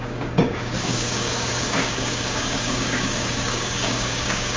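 A water tap running steadily into a sink as hands are washed, the flow starting about a second in after a couple of short knocks.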